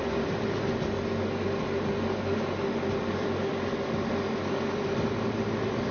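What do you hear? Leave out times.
Airbrush spraying metallic paint: an even hiss of compressed air from the airbrush over the steady hum of its compressor.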